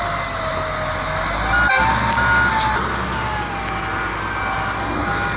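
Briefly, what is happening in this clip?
XCMG wheel loader's diesel engine working under load, with a whine that slowly rises and falls with the revs as the bucket lifts and tips.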